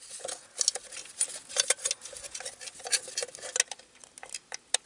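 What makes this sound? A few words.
hand tools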